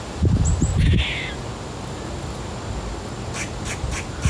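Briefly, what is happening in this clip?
Gray squirrel alarm calling.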